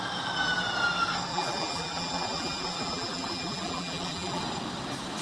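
Siemens LRV4 light-rail train braking into an underground station platform: its traction motors whine in several tones that fall in pitch, settling into steady tones about one and a half seconds in, over the steady rumble of wheels on rails. A brief hiss comes about five seconds in.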